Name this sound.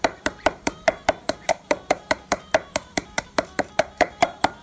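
mortar and pestle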